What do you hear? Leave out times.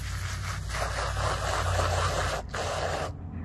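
Aerosol degreaser can spraying in several hissing bursts with short breaks.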